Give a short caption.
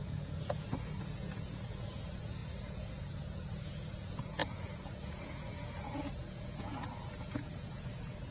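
Steady high-pitched chorus of forest insects over a low hum.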